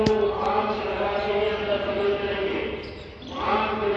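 Devotional chanting by voices singing long, held notes at a Vishnu temple; it fades briefly near the end, then resumes. A single sharp knock comes just after the start.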